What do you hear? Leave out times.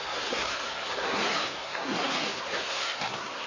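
Wading across a wide, shallow river on foot: the stream rushes steadily while the legs slosh and splash through the water.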